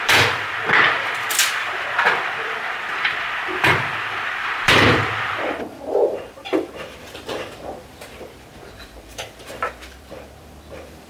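Hatchet chopping thin boards into kindling: about eight sharp strikes over five seconds, the loudest at the start and about four and a half seconds in. After that come soft knocks and footsteps as the split sticks are carried in.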